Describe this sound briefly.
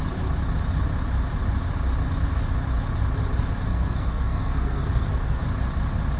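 Heavy work truck's diesel engine running steadily.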